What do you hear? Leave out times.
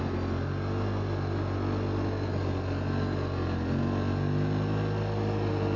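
Quad (ATV) engine under load, its revs climbing early as it pulls up a hill, holding steady.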